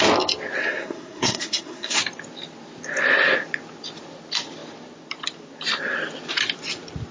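Scattered clicks, taps and light knocks of bicycle parts being handled as a rear hub-motor wheel is fitted into the frame and past the V-brakes, with a few short rustles between them.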